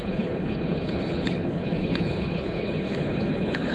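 Steady wind rumble on the microphone, with the faint whir and light ticking of a spinning reel being cranked by hand to retrieve the line.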